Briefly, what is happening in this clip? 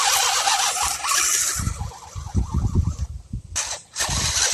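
Electric motor and gears of an Axial SCX10 II radio-controlled scale crawler whining as it drives over dirt and grass, over irregular low rumbling knocks.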